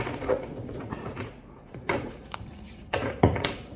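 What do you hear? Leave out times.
A deck of oracle cards being handled and shuffled: cards sliding and rustling against each other in several short bursts, with small taps and clicks.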